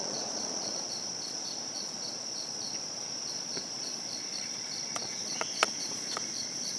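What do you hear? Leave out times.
Steady insect chorus.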